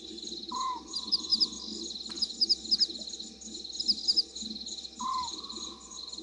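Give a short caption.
Night-time bush chorus: insects chirp steadily and frogs call continuously.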